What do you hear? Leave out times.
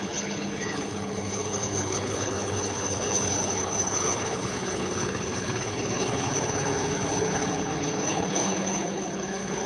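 Light turbine helicopter flying overhead, with a steady low rotor drone and a high turbine whine.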